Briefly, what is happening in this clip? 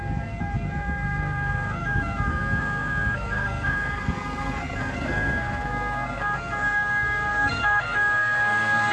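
Ambulance two-tone siren alternating between a high and a low pitch.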